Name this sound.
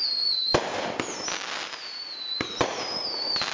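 fireworks cake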